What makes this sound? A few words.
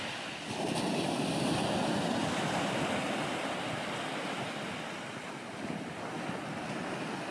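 ocean surf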